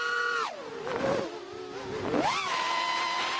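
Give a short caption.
Brushless motors and propellers of an FPV Cycle TP3 toothpick quadcopter (RCN Power 1204 5000kv motors) whining, heard from a camera mounted on the quad.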